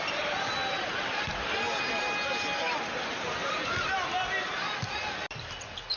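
Basketball game sound with the steady noise of an arena crowd and voices, and a basketball bouncing on the hardwood floor in a few sharp knocks. The sound breaks off briefly near the end.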